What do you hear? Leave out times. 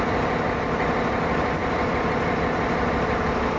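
SNCF BB 67400 diesel locomotive's V16 engine running steadily, heard close up in the engine room, its pitch slowly sinking in places as the engine speed eases.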